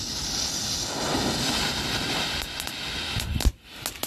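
Lesli Viking Cracker firecrackers going off: after a steady hiss, a rapid, irregular run of sharp cracks starts a bit over halfway in, one near the middle of the run louder than the rest.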